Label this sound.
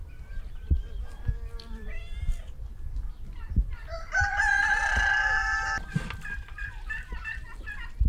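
rooster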